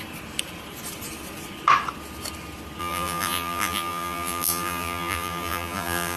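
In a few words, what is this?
tweezers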